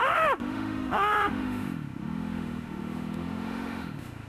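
Dirt bike engine running at a steady speed, its note dipping briefly about two seconds in. Two short, loud shouts come over it in the first second and a half.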